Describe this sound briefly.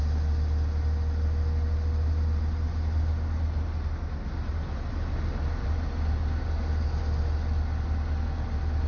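A 2004 Blue Bird 3800 school bus cruising at highway speed, heard from inside at the front: the International DT466E inline-six turbo diesel and Allison MD3060 automatic make a steady low drone, under road noise. A faint high whistle rises and falls in pitch.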